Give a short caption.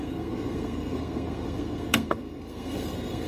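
Diagonal cutters snipping a plastic tab off a lawnmower engine spacer.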